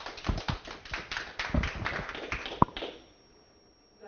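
Audience applauding: a dense patter of hand claps with one sharper clap near the end, fading out about three seconds in.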